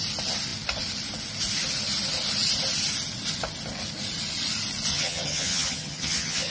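Fresh coriander leaves sizzling in a kadai as they are stirred with a wooden spatula, their moisture cooking off, with a few light knocks of the spatula on the pan.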